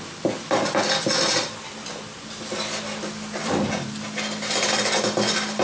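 Small hand trowel scooping and tipping potting soil into a planter box: scraping, soil rustling and light clinks in two spells, the first about half a second in, the second from about three and a half seconds in, over a faint steady hum.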